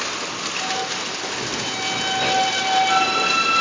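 An R160B Alstom subway train starting to pull out of the station over a steady hiss. From about a second in, several high whining propulsion tones sound, each holding a pitch and then giving way to another at a new pitch.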